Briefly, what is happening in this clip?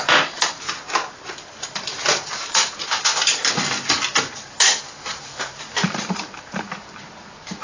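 Irregular clicks, taps and knocks of plastic laptop casing parts and a screwdriver being handled as a Dell Inspiron 1545 is taken apart, with a few sharper knocks in among lighter clatter.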